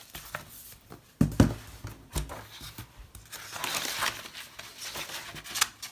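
Sketchbook pages being handled and turned: paper rustling and crinkling with small clicks, and two dull thumps of the book being moved about one and a half seconds in.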